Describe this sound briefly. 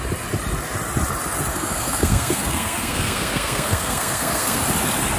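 A car passing on a wet road.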